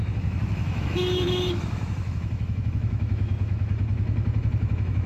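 Auto-rickshaw engine running with a fast, even throb while driving along. A vehicle horn beeps once, for about half a second, near one and a half seconds in.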